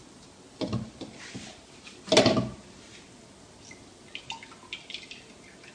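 Grated onion being squeezed by hand to press out its juice, which drips into a small bowl: a short wet sound about a second in, a louder one about two and a half seconds in, then a few faint drips.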